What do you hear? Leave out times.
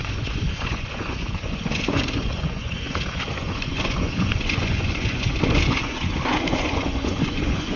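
Mountain bike with Maxxis DHF tyres riding down a dirt trail: a continuous tyre rumble over the ground with the bike's parts clicking and rattling over bumps, and wind buffeting the camera microphone.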